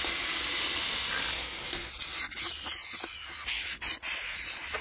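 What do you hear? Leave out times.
Manzanita burl on a running wood lathe.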